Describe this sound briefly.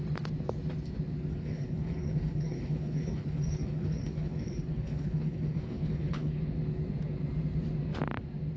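Cabin noise inside a jet airliner taxiing after landing: a steady low hum over the rumble of the engines and air system.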